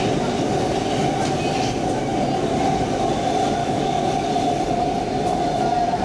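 Stockholm Metro C14 subway car running through a tunnel, heard from inside the car: a steady loud rumble of wheels on rail with a constant whine held at one pitch.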